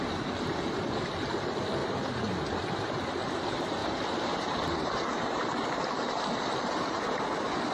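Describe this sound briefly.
Water of a shallow rocky stream flowing and splashing over small cascades, a steady wash of water noise.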